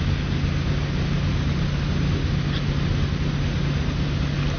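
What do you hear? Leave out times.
An engine running steadily, a low even drone that holds one pitch throughout, over wind and surf noise.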